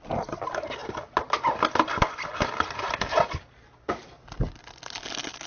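Plastic wrapping on a pack of trading cards crinkling and tearing as it is opened by hand, a dense run of crackles and rips with two brief pauses.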